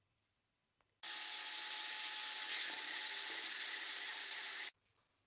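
Single-serve blender motor running, blending a thick mix of yogurt, milk and sponge cake; it starts suddenly about a second in, runs steadily for about three and a half seconds, and cuts off suddenly.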